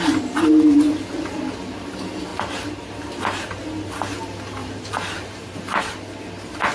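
Kitchen knife slicing a tomato on a plastic cutting board, each cut ending in a sharp tap of the blade on the board, irregularly about once a second. A short low hum comes just under half a second in.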